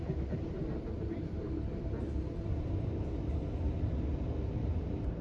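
Tour coach driving, heard from inside the cabin: a steady low engine and road rumble.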